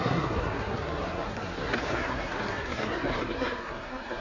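Sea water washing and splashing against shoreline rocks, a steady hiss of surf.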